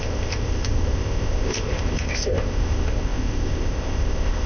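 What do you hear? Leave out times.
Sparse, light metallic clicks of a wrench or monkey pliers working the rear brake caliper piston, turning it back into the bore for new pads, over a steady low hum.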